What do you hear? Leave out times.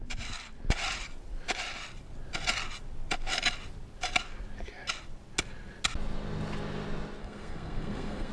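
A flat spade scraping and chopping into soil in quick, regular strokes.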